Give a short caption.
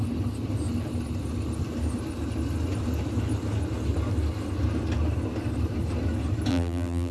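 A barrel train of steel-drum cars on small rubber wheels, towed by a kid's electric ATV, rolling over concrete: a steady low rumble heard from one of the rolling cars.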